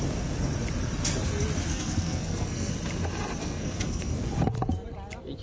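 A motor vehicle engine running close by, a steady low rumble, with voices faint behind it. The rumble drops away sharply near the end.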